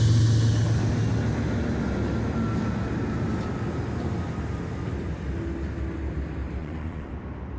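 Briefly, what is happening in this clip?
Freight train passing close by.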